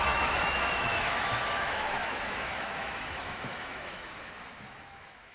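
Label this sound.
applause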